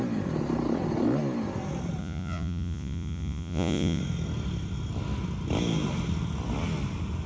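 Pit bike engines running and revving, the pitch climbing sharply about three and a half seconds in and again about five and a half seconds in.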